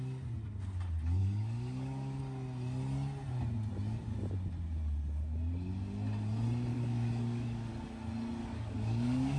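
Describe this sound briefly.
Rock-crawler buggy engine revving in repeated surges, its pitch climbing and dropping several times under load as the buggy works up over boulders.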